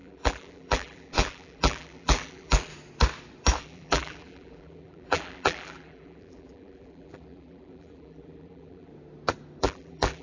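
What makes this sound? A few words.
hammer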